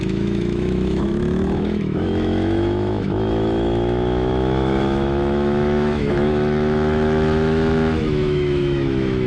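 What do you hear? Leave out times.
A gas dirt bike engine runs loud under the rider.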